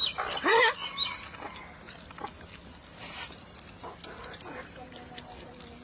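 Noisy eating by hand: slurping, sucking and chewing on pieces of meat curry, with a short voiced grunt-like sound and the loudest mouth noises in the first second, then softer chewing and lip smacks.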